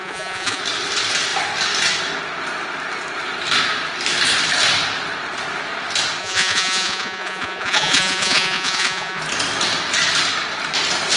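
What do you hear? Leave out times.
Many small balls rolling around the clear plastic funnels of a marble run and dropping through its tubes: a continuous rattling roll with frequent clicks and clacks.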